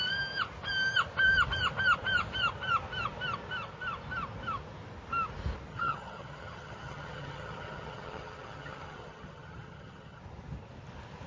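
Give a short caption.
A gull calling.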